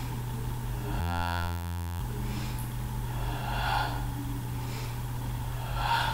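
A person exercising breathes audibly three times, one breath about every two and a half seconds, over a faint low steady hum.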